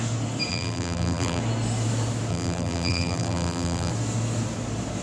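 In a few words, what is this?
pump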